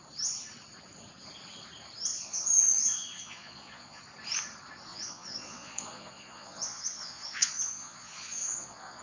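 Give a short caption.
Birds chirping.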